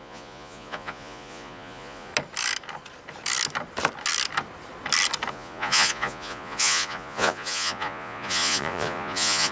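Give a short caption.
A socket ratchet wrench clicking as it is worked back and forth on a bolt at the car battery: many sharp ratchet clicks in irregular runs, with pauses between them.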